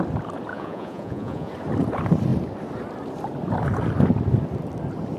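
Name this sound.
kayak paddling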